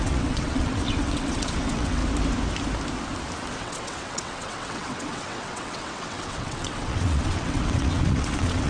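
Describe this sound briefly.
Heavy rain falling, with scattered sharp drop hits.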